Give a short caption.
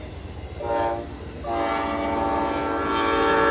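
Amtrak passenger train's locomotive horn sounding the grade-crossing signal.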